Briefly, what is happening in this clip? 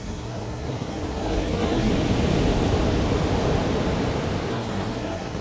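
Pacific surf: a steady rush of breaking waves.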